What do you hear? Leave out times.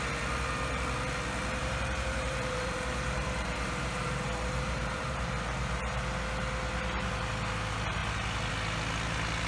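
Two Massey Ferguson 260 tractors' three-cylinder diesel engines running hard under heavy load, hauling a loaded sugarcane trolley in tandem.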